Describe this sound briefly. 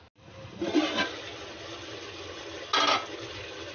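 Aluminium Prestige pressure-cooker lid knocking and clanking against the pot.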